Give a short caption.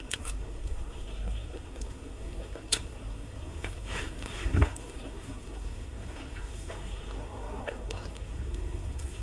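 Close-miked chewing and biting of food, with crunchy bites and sharp clicks scattered through, over a faint steady hum.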